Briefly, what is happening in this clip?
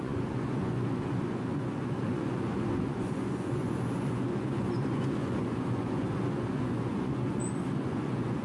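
A stationary 113 series electric train gives off a steady, even hum from its onboard equipment, with no change in pitch or loudness.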